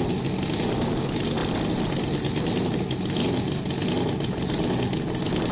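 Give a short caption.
Drag-racing motorcycle engines idling steadily and loudly.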